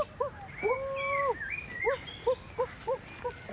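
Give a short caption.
A chorus of animal calls.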